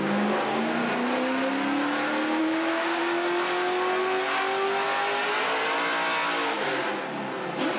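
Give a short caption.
LS V8 engine of an E46 BMW drift car making a full-throttle pull on a chassis dyno.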